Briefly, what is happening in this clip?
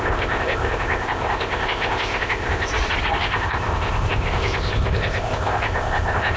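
Steam locomotive working a passenger train, a rapid run of exhaust beats with rail noise, fading away steadily as the train draws off into the distance.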